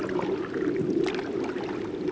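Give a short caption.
Water swishing and gurgling along a wooden dugout canoe as it is paddled across a pond, with a few light knocks.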